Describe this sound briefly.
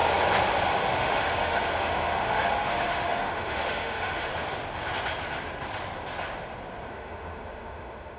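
Passenger train coaches rolling away on the rails, their rumble fading steadily into the distance, with faint clicks from the wheels over the rail joints.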